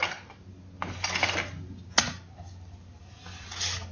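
A few light clicks and small knocks of objects being picked up and set down on a tabletop, with a sharp single click a little after two seconds, over a low steady hum.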